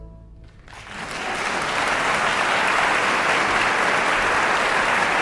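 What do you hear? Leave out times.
The orchestra's final chord fades away into the hall's reverberation.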